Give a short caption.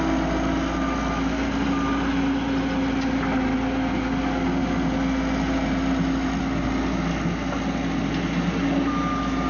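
New Holland LS190 skid steer's diesel engine running steadily at working revs as the machine drives and pushes dirt with its bucket, the engine note wavering slightly.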